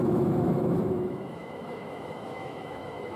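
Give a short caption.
ÖBB push-pull train of double-deck coaches, pushed by a class 1144 electric locomotive, passing close by. Its wheels click sharply over the rail joints.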